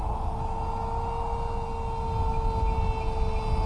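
Electric motor and propeller of a HobbyKing Sonic FX RC flying wing, running on a 3-cell battery, giving a steady whine as it flies past. Wind rumbles on the microphone underneath.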